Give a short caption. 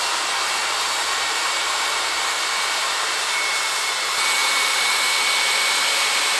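Corded electric drill spinning a sanding disc against a maple bowl turning on a lathe: power sanding, a steady hiss with a thin motor whine.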